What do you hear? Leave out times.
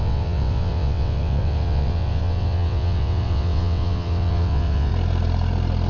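John Deere 5050D tractor's three-cylinder diesel engine running steadily at an even speed.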